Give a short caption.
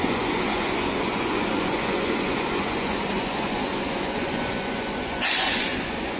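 WAP-7 electric locomotive and its train passing slowly at close range, with a steady hum and rumble.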